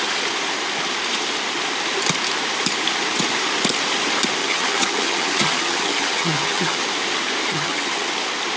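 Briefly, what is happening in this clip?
A small pick-hoe chopping and scraping into dry soil, with scattered sharp knocks in runs, over a steady rushing background noise.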